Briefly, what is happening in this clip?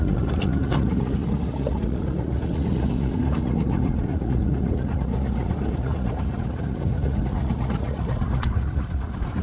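Steady low rumble of a boat out on the water, with a faint whine and a few light clicks.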